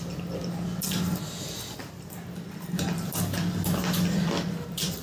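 Close-up eating sounds: wet chewing and mouth smacks from people eating samosas with tamarind chutney by hand, a string of sharp clicks over a low steady hum.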